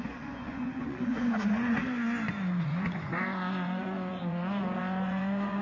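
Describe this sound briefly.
Renault Clio rally car engine running hard as it passes.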